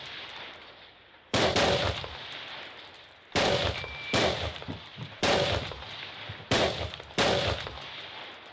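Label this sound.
rifle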